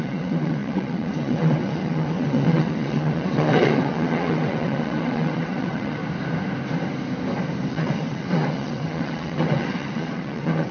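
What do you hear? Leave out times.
Running sound inside a Rinkai Line 70-000 series trailer car, a car with no traction motors, while the train is under way: a steady deep rumble of wheels on rail, broken by about five sharp clacks of wheels passing over rail joints.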